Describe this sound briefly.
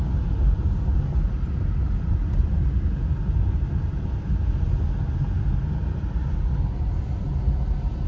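A car driving, heard from inside the cabin: a steady low rumble of engine, tyre and road noise on wet pavement.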